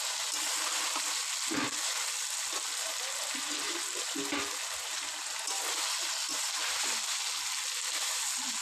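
Country-chicken and potato curry sizzling in oil in a metal kadai while a metal spatula stirs it, scraping and knocking against the pan a few times, loudest about one and a half seconds in.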